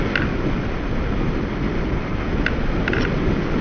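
Wind from the glide buffeting the action camera's microphone: a steady, heavy low rumble with a few faint clicks.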